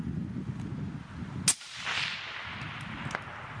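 A single shot from a suppressed .260 Remington bolt-action rifle fitted with a Jaki suppressor, about two seconds in, with a sharp report followed by an echo that fades over a second or so. A steady low rumble runs underneath.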